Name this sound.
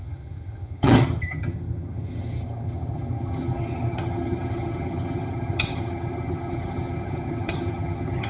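microwave oven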